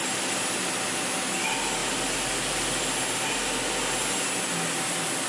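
Hurco TM8i CNC lathe running a cleanup pass of its thread-repair cycle: a steady machine noise, with a low hum added for a couple of seconds in the middle.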